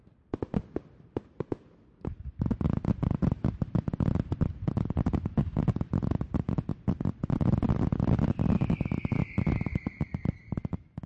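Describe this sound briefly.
New Year's fireworks and firecrackers: separate sharp bangs and cracks at irregular intervals.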